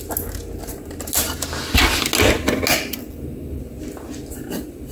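Handling noise from the wooden base of a flat-pack stand being turned over in the hands: scattered clicks and knocks, the two loudest about two seconds in, then quieter rustling.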